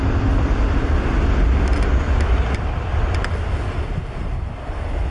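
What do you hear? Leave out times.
Jet engine noise of a Boeing 737-8 MAX on its takeoff roll: its CFM LEAP-1B turbofans at takeoff thrust make a low rumble that fades slowly as the jet runs away down the runway.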